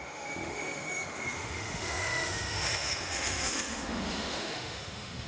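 Small twin-engine business jet flying low overhead with its landing gear down. Its engine whine slides down in pitch as it passes, over a rushing noise that builds to a peak about halfway through and then eases off.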